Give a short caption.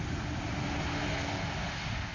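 Twin-engine wide-body jet airliner at takeoff thrust, rolling down the runway and rotating.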